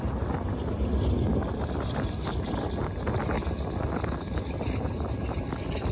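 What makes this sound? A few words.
freight train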